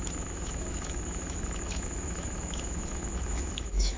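Eating with the hands: scattered soft clicks and smacks of chewing and of fingers tearing puri and working food in curry, with a louder crackle about four seconds in. A steady high-pitched whine and a low hum run underneath.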